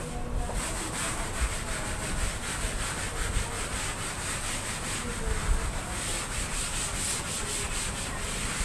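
Chalk being wiped off a blackboard with an eraser: faint, rapid back-and-forth rubbing strokes that start about half a second in.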